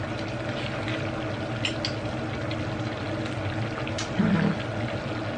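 Coconut-milk seafood stew simmering in a pan on the hob, a steady bubbling hiss, with a few sharp clicks and smacks from eating crab by hand. A short low hum about four and a half seconds in is the loudest moment.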